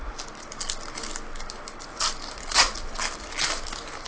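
Foil wrapper of a trading-card pack crinkling as it is torn open by hand: a close run of sharp crackles, with a few louder ones in the second half.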